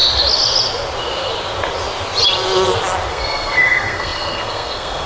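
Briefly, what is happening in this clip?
Outdoor ambience with small birds chirping.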